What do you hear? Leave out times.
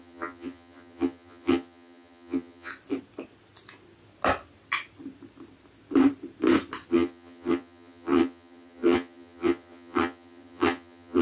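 A person chewing something hard and brittle close to the microphone.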